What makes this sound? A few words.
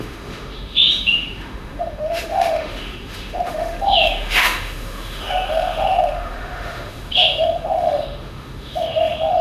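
dove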